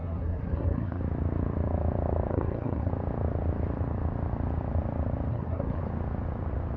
berlin, tempelhofer feld: rollweg nahe a - the city, the country & me: taxiway close to freeway a 100
taxiway close to suburban railway and freeway a 100, police helicopter monitoring the area, sound of the freeway, suburban train passes by
the city, the country & me: may 8, 2010